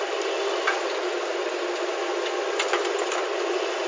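Heavy diesel machinery running steadily, with a few light clicks and knocks about half a second in and again around three seconds in.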